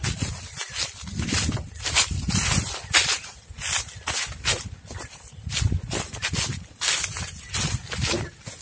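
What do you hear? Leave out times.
Footsteps crunching over dry fallen cashew leaves as a series of irregular crackles.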